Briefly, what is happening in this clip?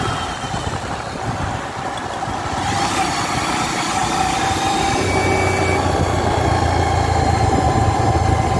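Engine and road noise of a vehicle being driven, the engine's note drifting up and down.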